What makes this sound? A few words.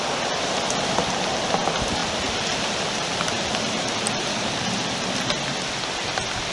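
rain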